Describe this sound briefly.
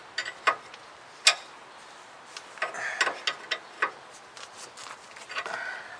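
Ratchet wrench clicking in short, irregular runs as the nut on a new upper ball joint's stud is tightened down, with scattered metallic clinks of the socket and tools between.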